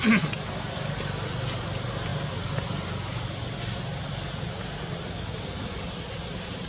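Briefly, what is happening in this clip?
Steady high-pitched insect chorus from the forest undergrowth over a low steady rumble.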